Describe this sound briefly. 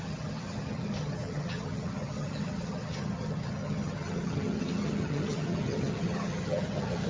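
CNC metal-cutting machine cutting a pattern through steel plate: steady mechanical running noise.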